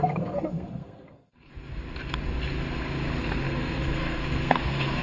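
Muffled underwater water noise that fades out over about a second and a half. After a moment of silence, outdoor shoreline ambience follows, with a steady low hum and a few faint clicks.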